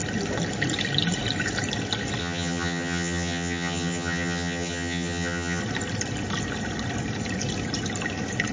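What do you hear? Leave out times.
Aquarium air stone bubbling steadily, a constant fizz of many small bubbles breaking at the water's surface.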